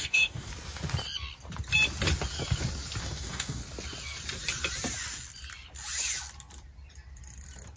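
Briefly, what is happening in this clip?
Irregular knocks, thuds and rustles of a person getting up and moving about in a boat.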